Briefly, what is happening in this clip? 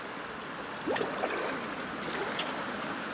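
Underwater sound picked up by a submerged camera: a steady rushing hiss of sea water, with scattered faint clicks and a few sharper ticks.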